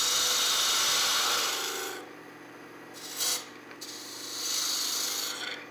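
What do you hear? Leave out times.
A spinning wooden blank on a wood lathe being cut with a 5/8-inch bowl gouge: the shaving noise of the tool peeling wood comes in about four passes, dropping away in short gaps between them, over the lathe's steady hum.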